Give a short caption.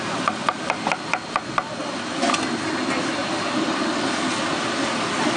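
Cleaver chopping guava on a wooden cutting board.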